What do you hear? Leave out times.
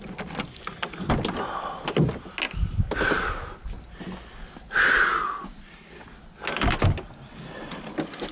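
Scattered knocks and jangling keys from getting into a vehicle.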